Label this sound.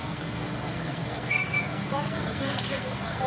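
vehicle engine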